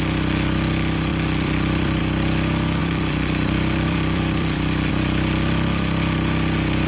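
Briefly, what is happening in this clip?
Champion 3400-watt inverter generator's engine running steadily at high speed under heavy load from a welder, with the continuous crackle of a flux-core welding arc over it. At the welder's turned-down setting the generator keeps up through one long, unbroken bead.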